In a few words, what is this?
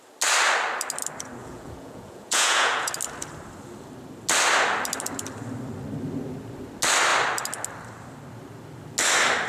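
revolver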